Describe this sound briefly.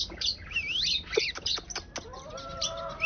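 Cockatiel whistling.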